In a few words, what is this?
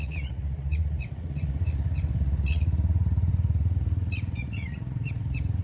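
lapwing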